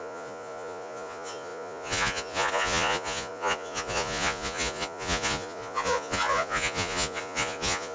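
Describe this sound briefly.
Clicks, taps and light rustling of small objects being handled on a workbench.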